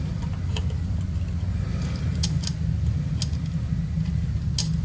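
Scattered light clicks of steel tweezers against a capacitor lead and the circuit board as the lead is bent, over a steady low hum.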